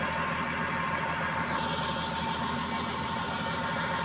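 Caterpillar D6R bulldozer's diesel engine running steadily.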